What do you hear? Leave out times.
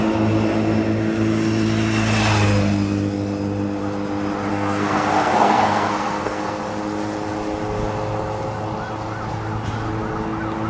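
Fire engines' diesel engines idling steadily.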